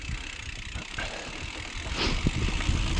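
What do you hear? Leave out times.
Rigid mountain bike ridden fast downhill without braking: knobbly tyres rumbling over rough dirt and rocks, with rattles and knocks from the unsuspended frame.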